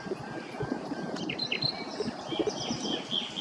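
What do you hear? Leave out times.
Outdoor ambience with small birds singing.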